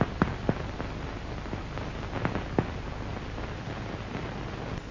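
Surface hiss and irregular crackles and clicks of an old 1930s optical film soundtrack. A faint, steady high whine comes in near the end.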